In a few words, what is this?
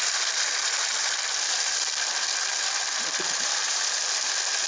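frying sauce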